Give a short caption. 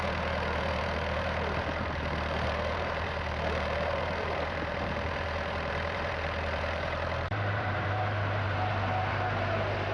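Vintage David Brown tractor's engine running steadily while its front loader digs and lifts a bucket of soil.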